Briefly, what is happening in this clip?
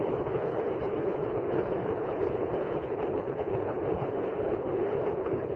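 Wind buffeting the camera's microphone: a loud, steady rushing noise.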